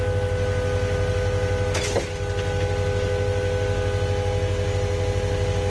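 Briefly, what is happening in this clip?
Concrete boom pump truck running hard while pumping lightweight concrete: a steady engine and hydraulic drone.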